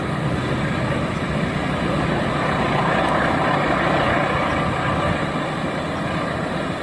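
Steady rumble of a diesel-hauled freight train running away along the track, slowly fading as it recedes.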